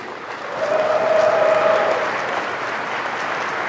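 A large audience in a hall applauding, swelling about half a second in and slowly tapering off. A single held tone sounds over the clapping for about a second near the start.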